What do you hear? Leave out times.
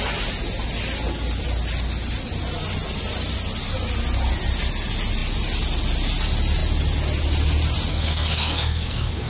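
Steady hissing noise over a low, steady hum.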